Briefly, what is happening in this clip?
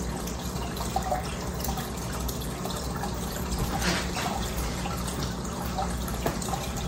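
Aquarium disc air stone bubbling: a steady trickle of fine bubbles with small scattered drips and pops, over a low steady hum.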